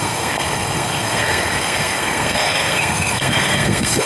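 A golf iron striking the ball once near the end: a single sharp click of a cleanly struck shot.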